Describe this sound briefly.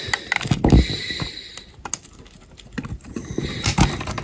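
Irregular small clicks and scrapes of a flat-bladed screwdriver working against the baseplate of a die-cast toy car.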